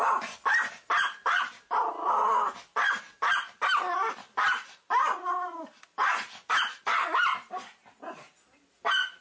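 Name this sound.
dog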